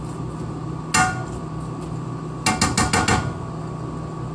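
Metal kitchenware clatter: one sharp clink with a short ring about a second in, then a quick run of about six sharp clicks a little later.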